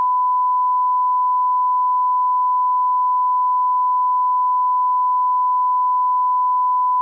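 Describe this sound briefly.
Steady 1 kHz sine-wave test tone, one pure pitch at constant level.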